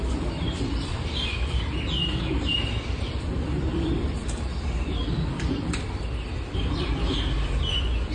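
Samsung 8 kg top-load fully automatic washing machine running its wash cycle, a steady low rumble of the motor and drum, with birds chirping over it, more often near the end.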